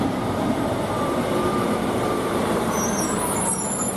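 MAN concrete mixer truck driving past, its diesel engine running steadily.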